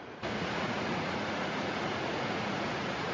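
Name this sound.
waterfall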